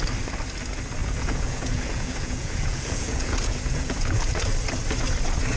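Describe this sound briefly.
Rocky Mountain Slayer full-suspension mountain bike rolling fast down a rocky dirt trail, with tyres running over rock and gravel and the bike knocking and rattling on the bumps.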